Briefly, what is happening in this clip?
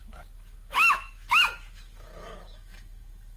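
A puppy barking: four short, high-pitched barks in two quick pairs.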